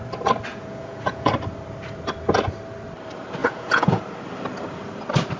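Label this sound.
thread tap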